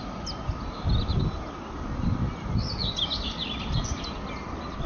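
Birds chirping and singing in short high phrases, loudest about three seconds in, over irregular low rumbles.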